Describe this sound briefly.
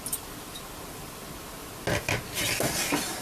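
Glass knocks and clinks from handling a bottle and a glass of liquor on a large ice ball.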